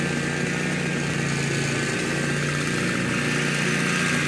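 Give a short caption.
Gas string trimmer engine running hard while cutting tall grass, its pitch wavering up and down as the line bites into the grass.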